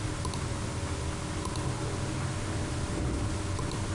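Computer mouse button clicked three times as line points are placed in a CAD sketch, each click a quick pair of ticks (press and release), over a faint steady hum.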